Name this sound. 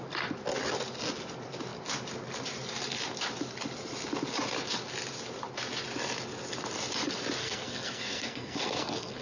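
packaging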